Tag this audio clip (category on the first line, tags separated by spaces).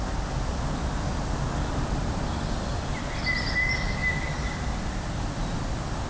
Soundscapes > Nature
alice-holt-forest artistic-intervention data-to-sound field-recording modified-soundscape natural-soundscape phenological-recording raspberry-pi soundscape weather-data